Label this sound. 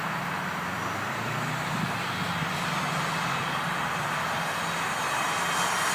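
engine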